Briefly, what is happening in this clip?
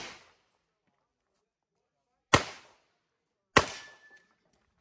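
A handgun fires six shots.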